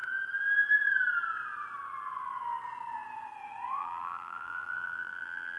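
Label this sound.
siren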